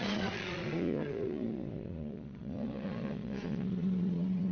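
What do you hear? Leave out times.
Car engines running and accelerating in several surges.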